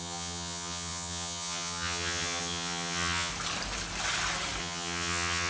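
Steady rush of water spraying from a handheld shower head, its blue-lever ball valve just opened.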